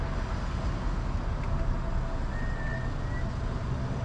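A vehicle running and driving slowly, with a steady low engine and road rumble. A brief faint high tone comes about two and a half seconds in.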